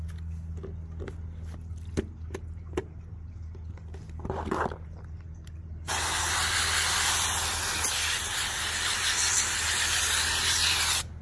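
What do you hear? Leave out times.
A garden hose spray nozzle jets water onto a K&N pleated air filter, rinsing the cleaner out of it, a steady hiss of spray.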